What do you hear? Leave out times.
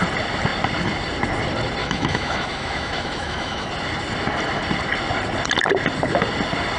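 Underwater ambience on a scuba dive: a steady hiss with scattered faint clicks.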